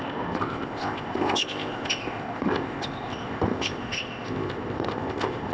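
Tennis rally on a hard court: sharp pops of the ball off racquet strings and off the court surface, about one a second.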